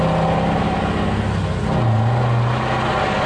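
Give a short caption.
Scania truck's V8 diesel engine heard from inside the cab.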